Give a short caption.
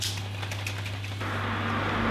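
Coffee poured from a glass carafe into a glass mug.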